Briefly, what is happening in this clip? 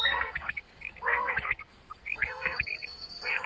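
Quail (batair) calling over and over.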